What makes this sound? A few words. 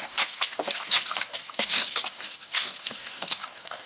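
water splashing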